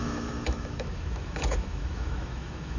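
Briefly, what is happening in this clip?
A few scattered clicks and taps of plastic trim being handled as the rearview mirror cover is worked loose by hand.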